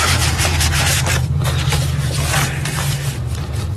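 Paper rustling and rubbing, an irregular run of dry scrapes as stiff paper journaling cards are slid into a paper pocket and a journal page is turned.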